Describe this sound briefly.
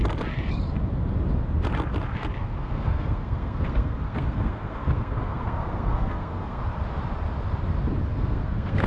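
Wind rushing over the microphone of a camera riding on a moving bicycle, a steady low rumble.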